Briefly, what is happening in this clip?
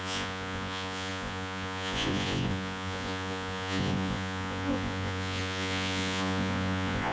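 Honeybee swarm buzzing steadily, with scattered knocks and taps as the bee box is tapped to shake bees loose.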